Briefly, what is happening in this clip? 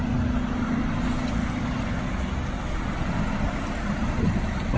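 Road traffic at a street crossing: cars running on the road close by.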